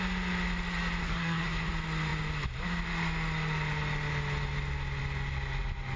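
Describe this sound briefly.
Suzuki GSX-R1000 K7's inline-four engine at track speed.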